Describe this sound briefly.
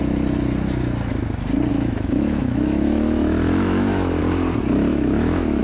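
Yamaha Raptor 700R SE quad's single-cylinder four-stroke engine, breathing through a Yoshimura RS-4 exhaust, running continuously under changing throttle while being ridden, its pitch rising and falling.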